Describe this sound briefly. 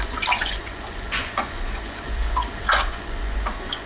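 Wooden spatula stirring a thin, watery curry in a stainless steel pot: irregular wet slops and splashes of the liquid, with scattered light clicks.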